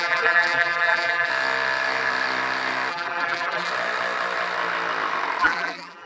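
DeWalt DCF887 20V brushless impact driver hammering steadily under load as it drives a long lag screw into a wooden stump. It stops a little after five and a half seconds in.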